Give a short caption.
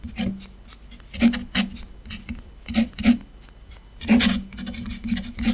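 A steel-nibbed fountain pen scratching across textured paper as it writes, in a series of short strokes.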